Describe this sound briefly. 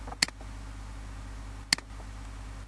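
Computer mouse and keyboard clicks: a dozen or so sharp single clicks, some in quick pairs.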